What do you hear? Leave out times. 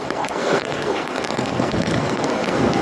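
Rain falling, with a steady patter and scattered sharp drips.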